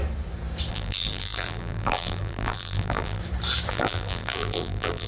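Metal hand tools clinking and tapping: wrenches being tried one size after another on a brake line fitting, with a string of short knocks, the sharpest about four seconds in.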